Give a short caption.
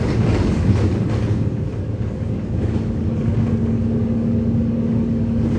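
Alexander Dennis Enviro 200 bus on the move, heard from inside the saloon: its 6.7-litre diesel engine and Allison automatic gearbox give a steady drone along with road and body noise.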